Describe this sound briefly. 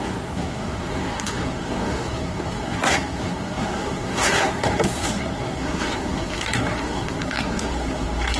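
Scattered clicks and crinkles of a clear plastic packaging tray and a cardboard box being handled as accessory cables are taken out.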